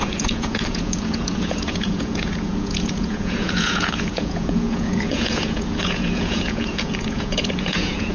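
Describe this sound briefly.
Close-miked biting and chewing of fresh strawberries: wet, juicy mouth sounds with many small sharp clicks and smacks throughout.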